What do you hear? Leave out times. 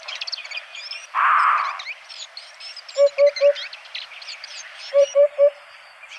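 Eurasian hoopoe singing its low, soft 'oop-oop-oop'.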